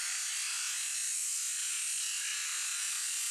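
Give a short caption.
High-pressure washer jet spraying a raw whole chicken at close range: a steady, bright hiss of water blasting the meat and the wet concrete beneath.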